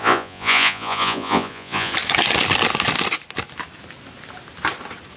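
Thin clear plastic bag crinkling in the hands as a small plastic figure is worked out of it, in irregular bursts for about four seconds, then quieter with a few faint ticks.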